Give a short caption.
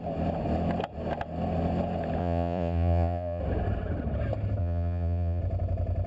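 Can-Am Outlander 650 XMR ATV's V-twin engine running under way, its pitch rising and falling with the throttle, with occasional sharp knocks.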